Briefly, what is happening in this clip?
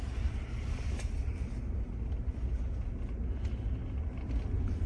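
Steady low rumble of engine and tyres heard from inside the cabin of a Ford driving along a snow-covered road.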